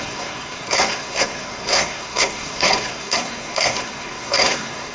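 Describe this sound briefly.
Mechanical ratchet-like clicking from the zipline test rig.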